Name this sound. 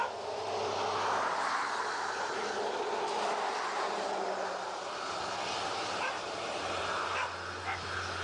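diesel locomotive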